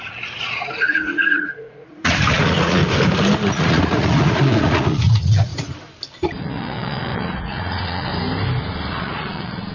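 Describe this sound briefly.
Audio from crash-camera clips cut one after another.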